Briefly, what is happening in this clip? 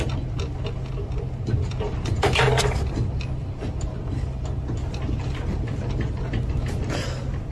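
Office room tone.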